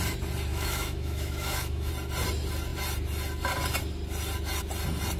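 Wooden straight edge scraped and rubbed over a fresh sand-cement floor screed in irregular gritty strokes, over a steady low hum.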